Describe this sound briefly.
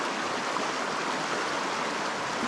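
Fast, shallow river water rushing steadily over rocks in a riffle of pocket water.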